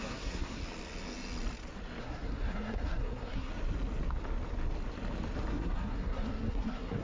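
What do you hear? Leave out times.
Wind buffeting a ride-along camera's microphone over the rumble and rattle of a mountain bike running down a dirt trail, with scattered sharp knocks and clicks from the bike.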